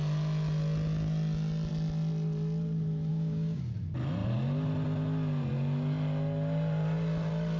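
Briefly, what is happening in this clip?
A mud drag-racing vehicle's engine running hard at high, steady revs as it races down the dirt track.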